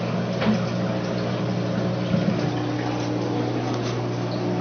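Steady electric hum with a faint trickle of water, from aquarium filters running on the turtle tanks, with a few light clicks and rustles of handling.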